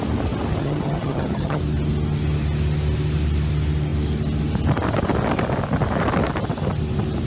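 Cessna light aircraft's engine droning steadily, heard from inside the cabin. From about five seconds in, rustling and scraping noise right at the microphone rises over the drone.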